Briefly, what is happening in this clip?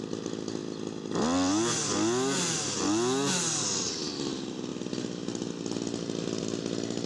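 Makita EM3400U two-stroke brushcutter engine running steadily.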